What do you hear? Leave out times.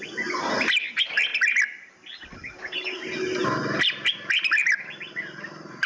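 Several caged songbirds in an aviary chirping and calling over one another in a busy, unbroken run of quick chirps, with scattered sharp clicks among them.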